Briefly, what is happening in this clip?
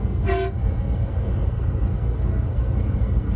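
Steady low rumble of a truck's engine and road noise at highway speed, heard from inside the cab.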